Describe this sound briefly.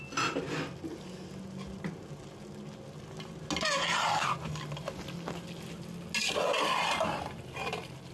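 A metal slotted spatula scraping and stirring through rice in a cooking pot as diced apple and orange are mixed in. It comes in three longer scraping passes.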